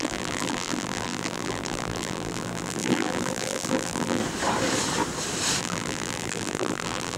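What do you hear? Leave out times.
Breath blown in uneven puffs into a dry grass tinder bundle holding a bow-drill ember, coaxing it towards flame, with the dry grass rustling and crackling in the hands.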